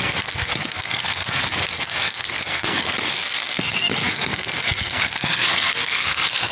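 Fireworks display: aerial shells bursting in a rapid, continuous run of bangs and crackling pops.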